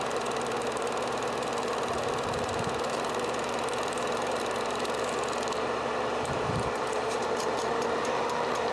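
Film projector running with a steady mechanical whirr and clatter. A rapid ticking, about five clicks a second, joins in about six seconds in.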